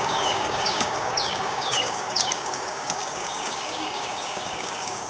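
Baby chicks peeping: a string of short, high peeps that each slide downward in pitch, thickest in the first three seconds and thinning out after, over a steady high hiss.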